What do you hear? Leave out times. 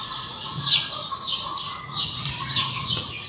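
Birds chirping faintly, many short calls one after another.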